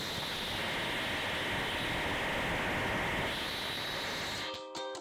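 Loud, steady hissing noise like static, broken by a few short dropouts near the end.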